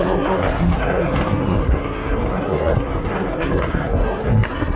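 Wind buffeting the microphone and road rumble from a 20-inch Ecotric e-bike rolling along pavement, a steady noisy rush with a few light clicks and rattles.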